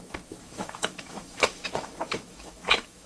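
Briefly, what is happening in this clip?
Close-miked mouth chewing raw beef.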